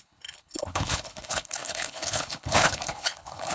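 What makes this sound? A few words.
plastic wrapping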